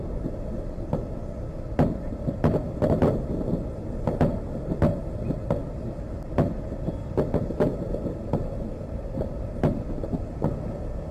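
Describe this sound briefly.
Fireworks shells bursting, heard through an outdoor webcam microphone over a steady low rumble.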